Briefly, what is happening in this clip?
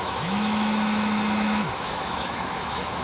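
A phone vibrating for an incoming call.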